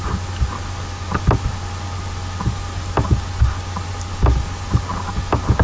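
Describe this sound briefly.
Irregular soft clicks and light thumps, about a dozen spread unevenly, over a steady low electrical hum.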